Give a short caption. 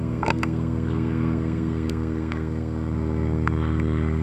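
Small bush plane's propeller engine droning steadily overhead, growing gradually louder as it approaches. Scattered sharp clicks sit over the drone.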